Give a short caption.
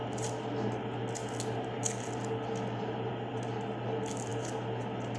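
Kitchen knife scraping and picking the papery skins off garlic cloves: short, irregular scratches and crackles. Underneath is a steady low hum.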